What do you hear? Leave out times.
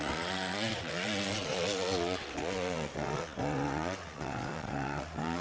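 Dirt bike engine revving, its pitch swinging up and down continually.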